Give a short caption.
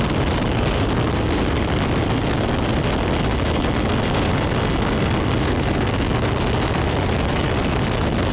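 125cc two-stroke shifter kart engine running flat out, heard together with heavy wind buffeting on the onboard camera microphone; loud and steady.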